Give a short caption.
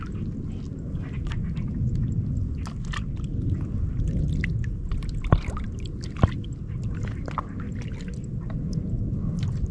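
Low, steady rumble of wind on the microphone with light water sloshing around the wading angler, and scattered small clicks.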